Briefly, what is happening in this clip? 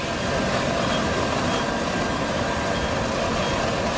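Log-sawing machine on a rail carriage running steadily as it cuts along a large log, a continuous mechanical whine with cutting noise.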